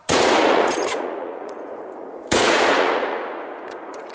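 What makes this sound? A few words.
rifle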